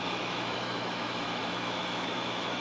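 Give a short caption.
Steady low electrical hum with an even hiss over it, from aquarium equipment running.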